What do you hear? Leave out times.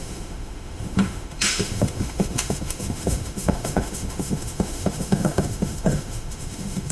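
Hand screwdriver turning a screw into a block of wood.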